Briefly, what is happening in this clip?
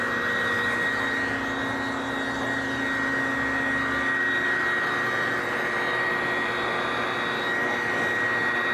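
Forced-air dog grooming dryer blowing through its hose: a steady rush of air with a high whine.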